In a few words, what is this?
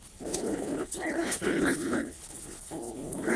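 puppy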